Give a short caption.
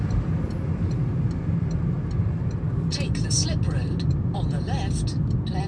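Road and engine noise heard from inside a moving car: a steady low rumble.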